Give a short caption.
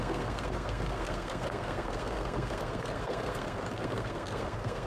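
Steady rain falling on the car, with many small drop ticks over an even hiss.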